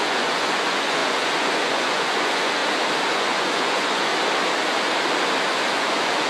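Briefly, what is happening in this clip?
A steady, even hiss that does not change, with no other sounds.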